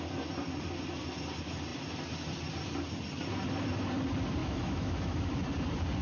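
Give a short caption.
A pad band of many large drums beaten with sticks, playing a dense, continuous rolling beat.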